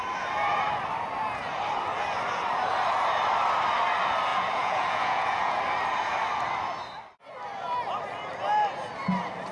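Football stadium crowd noise, many voices shouting over one another. It swells about three to four seconds in and cuts out abruptly for a moment about seven seconds in before picking up again.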